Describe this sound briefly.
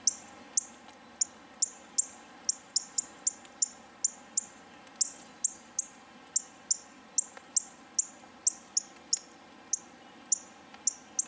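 Insect chirping outdoors.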